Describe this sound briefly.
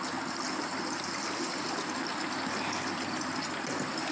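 Gasoline pouring from a can into a tractor's fuel tank: a faint, steady trickle as the tank is guzzling it down.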